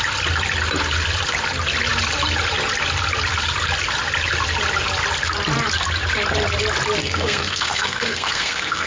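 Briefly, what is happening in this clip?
Water running steadily from pipe spouts and splashing down onto a bamboo mat.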